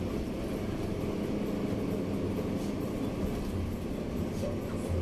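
Intercity bus on the move, heard from the front of its cabin: a steady engine drone and road rumble with a pulsing low hum.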